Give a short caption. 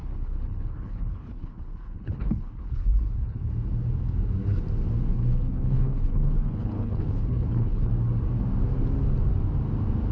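In-cabin sound of a 2020 Honda Pilot's 3.5-litre V6 and tyre rumble on the road.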